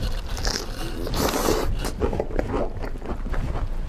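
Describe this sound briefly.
Close-up sounds of a person biting into and chewing a large, overstuffed burger with a soft bun, egg and shredded cabbage: many small mouth clicks.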